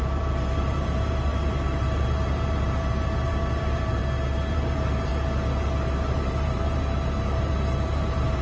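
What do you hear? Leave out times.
Helicopter in steady flight heard from inside the cabin: a constant loud low rotor-and-engine drone with several steady high whining tones on top.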